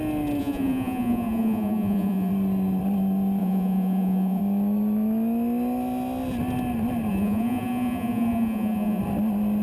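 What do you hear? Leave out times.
Motorcycle engine under hard riding on a road course. Its note falls and climbs slowly with speed through the corners, with several short sharp dips in pitch at the gear changes.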